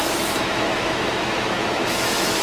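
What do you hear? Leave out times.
Air spray gun hissing in three short bursts as the trigger is pulled, over a steady mechanical drone.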